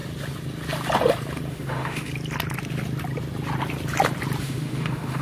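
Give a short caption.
Legs wading through shallow pond water.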